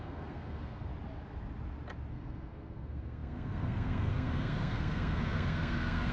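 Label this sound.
semi-truck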